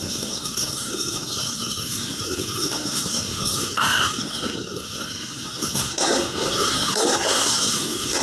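A spoon stirring and scraping through cooking vegetables in a metal kadhai, over a steady low sizzle. From about halfway the spoon knocks sharply against the pan several times as grated coconut is mixed in.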